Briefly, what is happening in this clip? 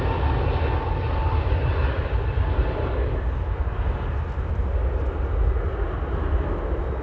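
Airbus A320neo jet engines at take-off power, a steady rumble that slowly fades as the aircraft climbs away.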